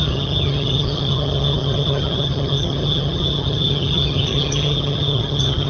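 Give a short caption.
Crickets chirping in a steady, rapid pulsing trill, with other insects chirping now and then above it. A low, steady rumble and hum run underneath.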